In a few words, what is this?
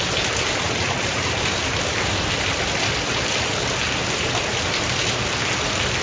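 thunderstorm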